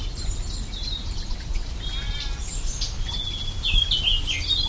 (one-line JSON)
{"title": "corner Barr Lane, Chickerell, by stream", "date": "2011-04-10 14:48:00", "description": "spring, stream, birds, Barr Lane, Chickerell", "latitude": "50.63", "longitude": "-2.51", "altitude": "18", "timezone": "Europe/London"}